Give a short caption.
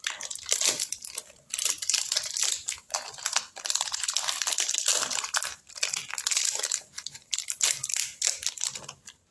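A Fruit Pop lollipop's plastic wrapper being crinkled, torn open and peeled off by hand.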